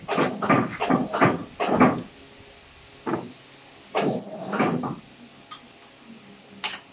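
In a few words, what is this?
rag wiping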